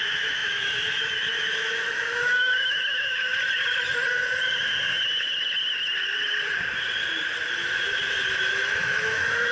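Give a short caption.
Electric go-kart motor whining at full racing pace, its pitch rising and falling over and over with speed through the corners.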